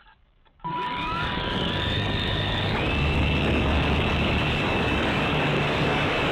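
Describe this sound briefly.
Electric motor and propeller of a Hobbyzone Super Cub RC plane, heard close up from a camera on the plane.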